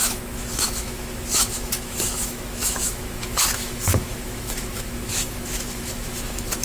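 Trading cards handled and flipped through by hand: faint, irregular slides and flicks of card stock as one card is slid off a stack after another, over a faint steady hum.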